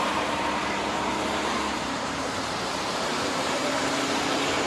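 Steady street traffic noise, an even hum of passing cars with no distinct events.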